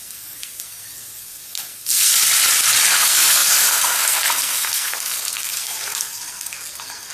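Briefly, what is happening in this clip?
A tempering of cashews, dals, green chilli and ginger sizzling softly in hot ghee in a pan.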